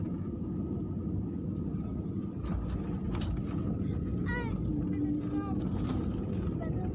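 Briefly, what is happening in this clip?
Airliner cabin noise on landing.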